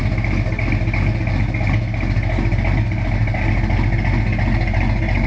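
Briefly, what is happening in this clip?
Plymouth Duster 340's 340 cubic-inch V8 idling steadily, heard from behind at its twin exhaust tips.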